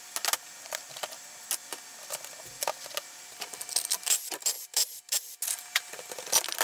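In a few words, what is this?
impact wrench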